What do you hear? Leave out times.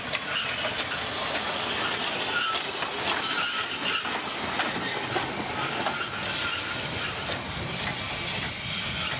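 Small industrial steam tank locomotive with a passenger train.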